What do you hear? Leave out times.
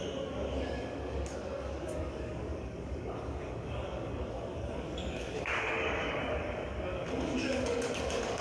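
Indoor gymnasium ambience: scattered voices, basketballs bouncing on the hardwood court and short high squeaks.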